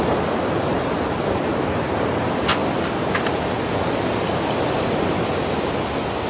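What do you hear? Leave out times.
Steady rushing noise of riding along a gravel trail: wind on the microphone over tyre and gravel rumble.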